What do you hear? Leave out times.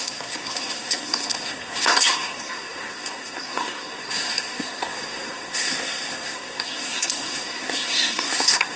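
Tennis balls being struck by rackets and bouncing on a hard court during a point: sharp pops.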